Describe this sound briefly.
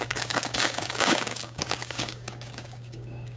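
Wrapper of a 2014 Bowman Jumbo baseball card pack being torn open and crinkled.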